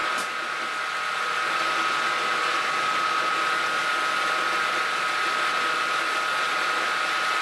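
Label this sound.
lathe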